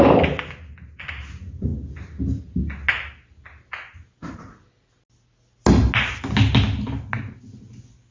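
Pool break shot: the cue ball cracks into a racked set of phenolic resin balls. Scattered clacks follow for about four seconds as the balls hit each other and the cushions and roll on the cloth-covered melamine bed. About five seconds in comes a second shot, a sharp clack followed by several more ball knocks.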